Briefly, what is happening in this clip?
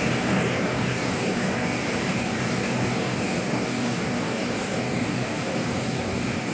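Electric motor driving a multistage centrifugal water pump.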